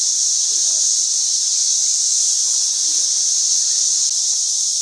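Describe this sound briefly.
Dense chorus of 13-year periodical cicadas (Brood XIX) singing in the trees: a loud, unbroken, high-pitched drone that holds steady throughout.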